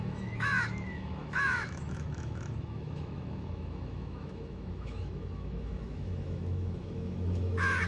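A crow cawing: two caws about a second apart near the start, and one more near the end.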